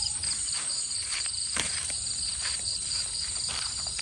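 Night insects: crickets chirping in rapid, evenly pulsed trills over a steady high-pitched insect drone, with a few faint footsteps.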